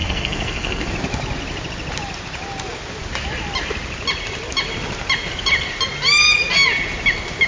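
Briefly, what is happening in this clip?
A flock of pigeons and doves, with birds giving series of short, arching, nasal calls in several bursts.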